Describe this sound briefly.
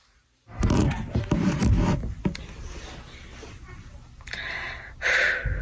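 A phone being picked up and repositioned by hand.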